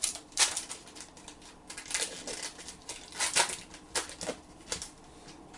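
Hockey trading cards being handled and flipped through by hand: a series of irregular, quick rustles and light card slaps.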